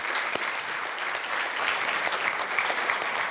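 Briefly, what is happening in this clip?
Audience applauding: many hands clapping in a steady stream of claps that holds at an even level.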